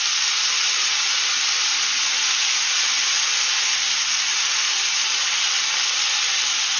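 Chicken and onion skewers sizzling steadily in a hot ridged grill pan as they are pressed down with tongs.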